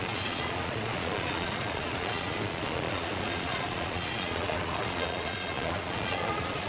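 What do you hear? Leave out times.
Automatic fish-processing machine and plastic modular conveyor running: a steady mechanical clatter and rumble with brief high squeals now and then.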